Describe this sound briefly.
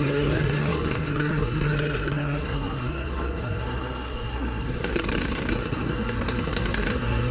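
Yamaha RX-King's single-cylinder two-stroke engine on a road test after a gearbox repair, its note rising and falling several times as the throttle opens and closes through the gears.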